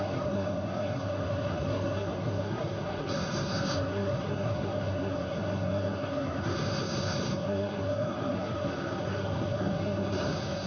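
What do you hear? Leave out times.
Motor-driven lapidary grinding disc running with a steady hum and tone, while a quartz stone on a dop stick is pressed to the spinning disc in several short spells that add a high grinding hiss.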